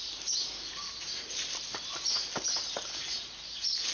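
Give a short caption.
A glass mason jar shaken by hand, a solid lump of butter and thin buttermilk sloshing and knocking inside it: the cream has broken into butter and buttermilk. Birds chirp over and over in the background.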